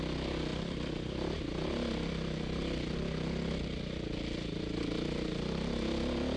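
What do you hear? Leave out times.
Dirt bike engine running hard on a rough trail, its revs rising and falling constantly with the throttle, loud and close from a helmet-mounted camera.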